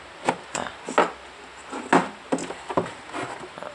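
Clicks and knocks of plastic LED bulbs being handled and swapped in a screw socket, one set down on a wooden bench: a run of irregular sharp taps, the loudest about two seconds in.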